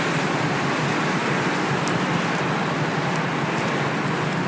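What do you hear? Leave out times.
Steady rush of wind and tyre-on-road noise from a fixed-gear bike being ridden, with a few faint ticks scattered through.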